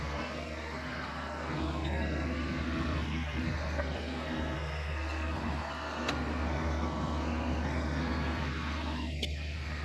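A steady low mechanical hum, like a running fan or motor, that shifts slightly in level a couple of times.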